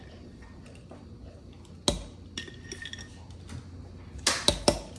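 Measuring spoon clinking against a glass spice jar and a ceramic cup while spooning out ground cinnamon: one sharp clink about two seconds in with a brief ring, then three quick clinks near the end.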